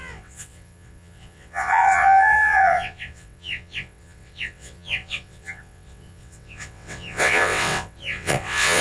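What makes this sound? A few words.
chicken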